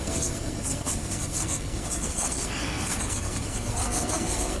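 Pen writing on ruled notebook paper: faint scratching of short pen strokes as words are written out.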